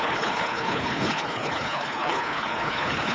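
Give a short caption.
Steady city street background noise: the even hum of traffic, with no distinct events.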